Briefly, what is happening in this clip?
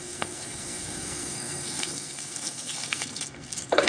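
Garden hose spraying water onto a flat board on the ground.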